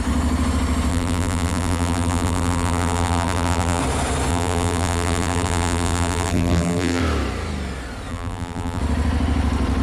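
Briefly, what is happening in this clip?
Honda X-ADV 745's 745 cc parallel-twin engine running through its exhaust.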